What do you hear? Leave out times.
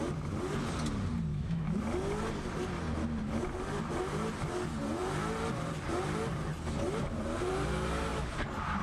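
Turbocharged Lexus 1UZ V8 of a drift car revving up and down again and again through a drift run, with tyres skidding and squealing.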